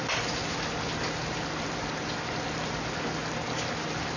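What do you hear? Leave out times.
Steady sizzling hiss of food cooking on a stovetop, broken by a few sharp clicks and knocks.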